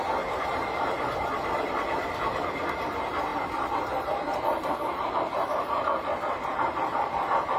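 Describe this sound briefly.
Tinplate model trains running on their track.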